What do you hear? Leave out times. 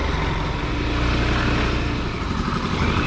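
A vehicle engine running steadily.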